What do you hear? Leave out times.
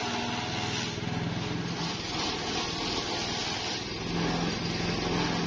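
Motor-driven forage chopper running under load as long grass stalks are fed into it: a steady machine hum under the rushing noise of the blades cutting the grass, which swells and eases as each bundle goes through.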